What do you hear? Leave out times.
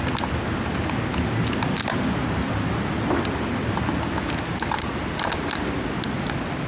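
Handheld camera handling noise: scattered clicks and taps over a steady low outdoor rumble.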